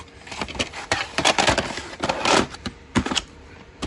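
Plastic VHS clamshell case and cassette being handled: a quick run of clicks, knocks and short scrapes as the tape goes into the case and the case is closed and set down, with one last click near the end.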